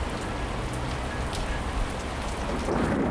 Soundscapes > Nature
Rain and thunder recorded with a Zoom H2n, at 7:30 AM.